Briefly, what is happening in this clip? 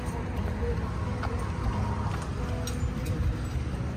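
Wind rumbling on the microphone on an open waterfront.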